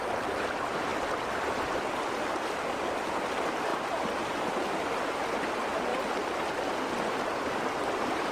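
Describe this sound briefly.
Shallow, rocky stream rushing over stones.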